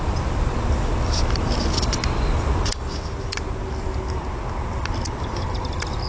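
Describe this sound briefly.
Low steady rumble of a Boeing 737-800's jet engines at idle as it taxis, with small birds chirping and twittering over it in several short bursts.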